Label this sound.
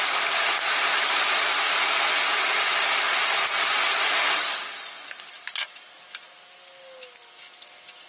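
noise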